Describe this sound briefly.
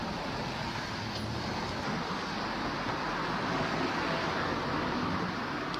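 Road traffic on a busy street.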